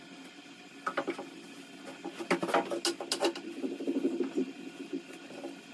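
Clothes being handled and sorted by hand, rustling, with a cluster of sharp light knocks about two and a half seconds in from a plastic laundry basket being moved; the knocks are the loudest part.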